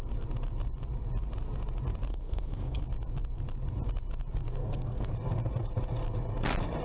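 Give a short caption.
A moving car's steady low rumble of engine and road noise.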